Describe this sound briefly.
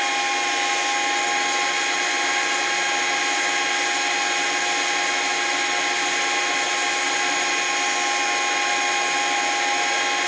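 Shopsmith headstock motor driving the jointer's cutterhead, a steady whine with several steady tones.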